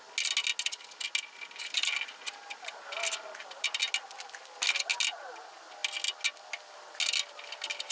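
Irregular light clicks and taps of small fuel-line fittings and hand tools knocking on a metal tool-cart tray as the fittings are worked out of a split length of old fuel hose.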